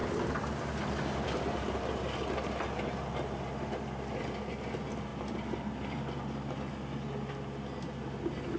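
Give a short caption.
Kubota MX5100 tractor's diesel engine running steadily under load while it drags a land plane over a gravel road, with loose gravel and rocks grinding and rattling under the plane's cutting edges and the tires.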